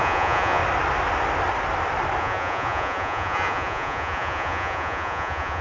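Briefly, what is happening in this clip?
A steady rushing noise over a deep hum, slowly fading away.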